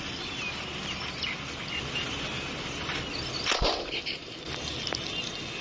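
Sky shot firework launching from its tube: about four seconds in, a sharp double crack running straight into a short, fading whoosh. A faint single click follows about a second later.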